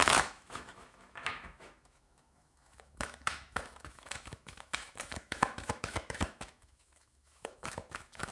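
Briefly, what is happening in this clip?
A deck of tarot cards being shuffled by hand.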